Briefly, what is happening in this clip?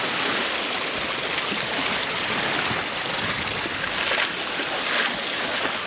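Water rushing and splashing along the hull of a sailboat running downwind under sail, a steady wash with wind buffeting the microphone.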